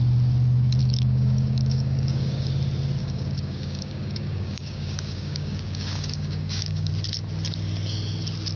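An engine running steadily with a low hum, its pitch rising slightly at the start and easing down a little about halfway through, with light scattered clicks over it.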